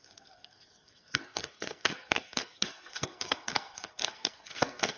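A small deck of cards shuffled by hand, a quick uneven run of card clicks, about six a second, starting about a second in.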